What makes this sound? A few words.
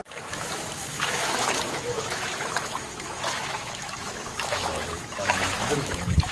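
water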